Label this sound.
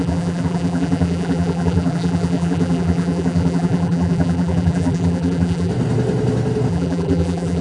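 washing machine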